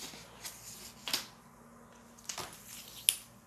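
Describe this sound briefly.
Scattered taps and clicks of drafting tools handled on a table: a plastic ruler being set down and a measuring tape picked up, about six short knocks over a faint steady hum.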